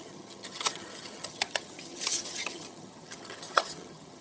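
Cardstock being handled: a sheet of embossed paper rustles faintly, with a few short taps and clicks as it is moved over the card base.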